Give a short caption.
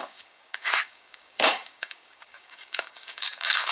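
A clear cellophane wrapper on a pack of trading cards, crinkled and torn open by hand.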